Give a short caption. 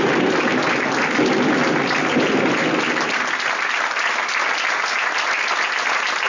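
Theatre audience applauding steadily and continuously.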